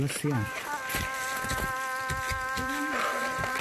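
A flying insect buzzing: a steady, even-pitched hum that starts about half a second in and holds on without a break.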